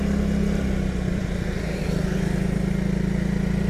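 Motorcycle engine running at a steady cruise, heard from the rider's own bike, with an even hum that eases slightly about halfway through before settling again.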